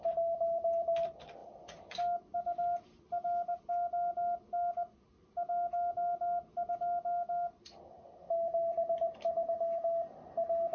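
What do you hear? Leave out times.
Medium-speed Morse code (CW) from a Yaesu FTDX-10 transceiver: a single mid-pitched tone beeping on and off in quick dots and dashes as contest exchanges are traded, over a hiss of band noise, with occasional sharp clicks.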